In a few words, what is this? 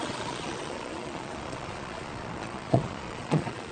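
van engine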